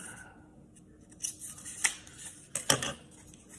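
Scissors cutting open cardboard packaging: a handful of irregular snips and crinkles, the sharpest about two and a half seconds in.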